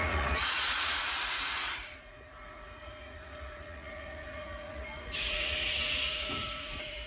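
Union Pacific Big Boy No. 4014, a 4-8-8-4 articulated steam locomotive, rolling slowly past with two loud bursts of hissing steam, one about half a second in and one past five seconds. A steady chord of tones runs underneath.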